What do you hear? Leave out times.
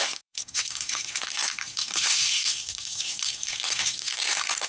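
Small clear plastic bags of square diamond-painting drills crinkling and crackling as they are handled and flipped through one after another, in irregular spells with short pauses.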